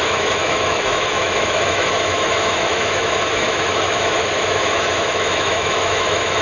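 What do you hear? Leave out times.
Ridgid shop vac motor running steadily at full power, a loud even rush with a steady whine, its hose vacuuming lint and dust out of an electric clothes dryer.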